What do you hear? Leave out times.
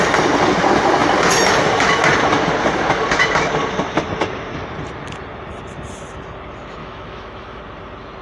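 Class 150 Sprinter diesel multiple unit rolling past close by, its wheels clicking over rail joints and pointwork.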